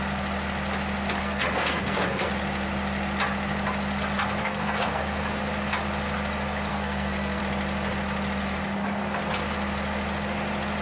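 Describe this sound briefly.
John Deere 892E LC hydraulic excavator's diesel engine running steadily.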